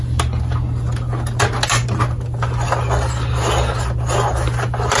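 Hard plastic toy parts being handled: light scraping and rattling, one sharp plastic click about two seconds in, and a quick run of rapid clicks near the end.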